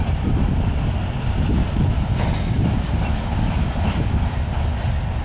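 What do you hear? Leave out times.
Freight train's covered hopper cars rolling past: a steady low rumble of steel wheels on the rails.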